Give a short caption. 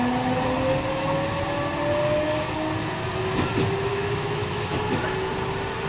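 JR West 207 series 1000-subseries electric train under way, heard from on board: the Toshiba GTO-thyristor VVVF inverter and traction motors give several tones that slowly rise in pitch as the train gathers speed, over the rumble of the wheels.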